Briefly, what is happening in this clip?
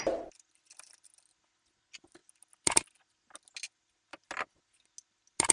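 Small metal clicks and clinks as a toothed wood-carving disc is fitted to an angle grinder and its flange nut is tightened with a pin spanner.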